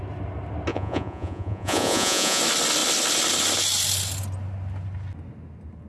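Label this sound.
power ratchet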